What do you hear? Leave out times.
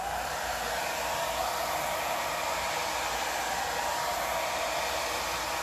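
Hair dryer blowing air across wet acrylic paint on a canvas.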